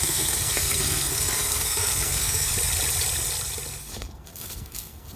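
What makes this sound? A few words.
water tap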